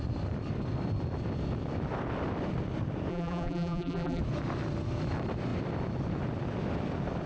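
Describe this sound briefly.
A motorcycle under way on the road: a steady engine note mixed with wind rushing over the microphone.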